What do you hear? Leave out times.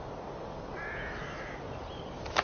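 Ravens.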